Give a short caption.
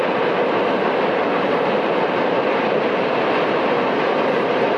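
Norfolk Southern mixed freight train's cars rolling across a steel deck truss bridge: a steady, unbroken rumble of steel wheels on rail.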